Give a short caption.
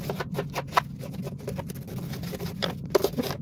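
Snap-off utility knife scraping and cutting through corrugated cardboard, in many short strokes with scattered clicks as the sheet is handled, over a steady low hum.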